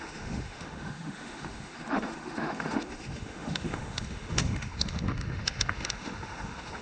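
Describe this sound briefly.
A bicycle being ridden, with wind buffeting the microphone as a steady low rumble and frequent sharp clicks and rattles from the bike.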